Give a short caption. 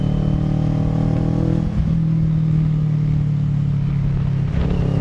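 CFMoto NK400 motorcycle engine running under way. Its pitch climbs through the revs and drops sharply at each gear change, several times over.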